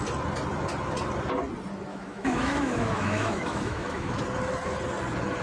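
Sawmill machinery running with a steady mechanical hum and a few knocks; the sound jumps suddenly louder about two and a half seconds in.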